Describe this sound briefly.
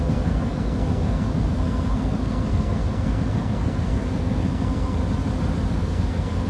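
Slow-moving diesel work train passing at close range, its engines giving a steady drone. The lower engine note fades early as the GP38-2 locomotives move away.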